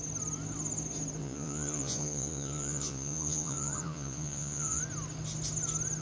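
Insects trilling steadily with a fine pulsing texture, while a bird repeats short rising-and-falling whistled calls every second or so. A low steady hum runs underneath.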